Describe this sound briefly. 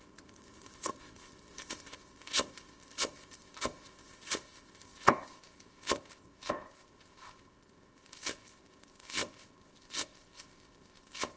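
Large kitchen knife chopping fresh cilantro on a wooden cutting board.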